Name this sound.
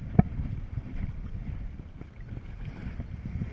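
fish splashing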